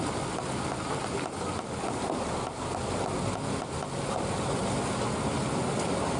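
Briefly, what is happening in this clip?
Road traffic at a steep hairpin: a heavy tanker truck's engine running as it turns, with cars and motorcycles passing.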